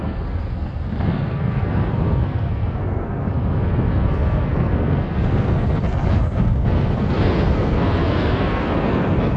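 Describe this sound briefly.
Wind buffeting the microphone of a selfie-stick action camera in flight under a tandem paraglider.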